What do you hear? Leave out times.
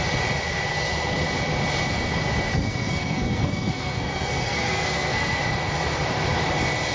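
Airbus A319 airliner's twin jet engines running at idle while it turns and lines up on the runway: a steady roar with a constant high whine, not spooling up.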